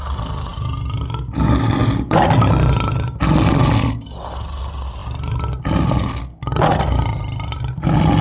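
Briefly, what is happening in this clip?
A lion roaring.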